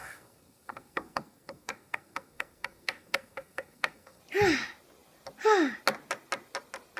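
Plastic Lego bricks tapping repeatedly on a wooden tabletop, about four sharp taps a second, as a small brick-built figure is hopped along. A person's voice twice makes a short sound falling in pitch between the runs of taps.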